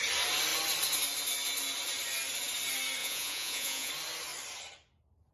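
Makita 4.5-inch variable-speed angle grinder, fitted with a Manpa Multi-Cutter belt housing and a 4-inch flexible rubber-backed sanding pad, running and sanding fine-grit paper into a wooden log, removing wood quickly. The sound cuts off abruptly about five seconds in.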